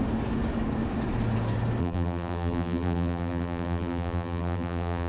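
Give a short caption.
A steady, low rumbling background noise with a faint hum running through it.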